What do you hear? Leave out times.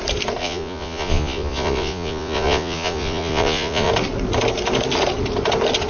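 A bicycle being ridden, its parts giving a continuous fast mechanical clicking and rattling over a steady hum.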